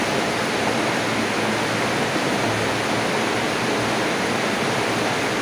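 Steady, even hiss of background noise with no changes or distinct events.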